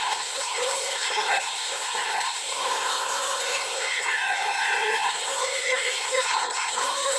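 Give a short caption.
Handheld trim router running at high speed, its whine dipping in pitch again and again as the bit bites into the wood and recovering between cuts, steadier in the later part.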